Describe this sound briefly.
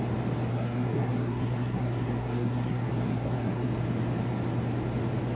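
Aquarium pump running with a steady low hum that does not change.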